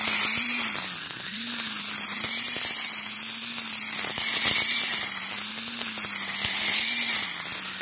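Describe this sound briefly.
Electric string trimmer with a triple nylon line cutting through dense barley and oat cover crop.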